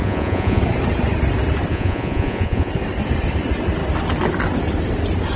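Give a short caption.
Diesel bus engines running with a steady low rumble.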